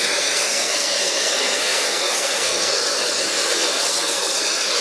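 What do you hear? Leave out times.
A gas torch with a rosebud heating tip burns with a steady hiss as it preheats a cast-iron casting.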